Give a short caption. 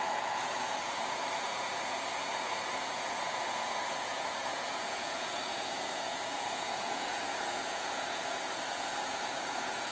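Handheld hot air dryer running steadily, blowing into a glass Ostwald viscometer to dry out the acetone rinse.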